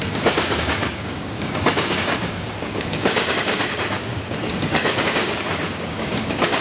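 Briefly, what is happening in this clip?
Double-stack intermodal container train rolling past close by, its well-car wheels beating a regular clickety-clack over the rail joints over a steady rumble.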